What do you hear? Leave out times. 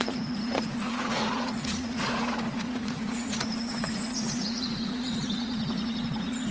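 Horses walking, their hooves clopping in a steady rhythm, with birds chirping high above.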